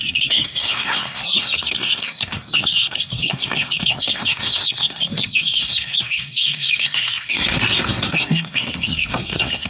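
A brood of desi chicken chicks peeping all together, many quick high peeps overlapping, each sliding downward in pitch. From about seven and a half seconds in, a rustle of the chicks shuffling and fluttering joins the peeping.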